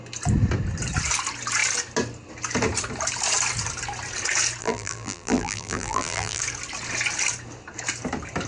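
Water sloshing and splashing irregularly in a plastic tray as a measuring cup is swished through it by hand, stirring machining coolant concentrate into the water.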